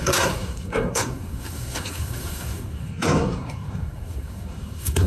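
A handful of separate knocks and clunks of parts and tools being handled at an outdoor air-conditioning condenser during a fan-motor swap. The loudest comes about three seconds in, with a short ring after it.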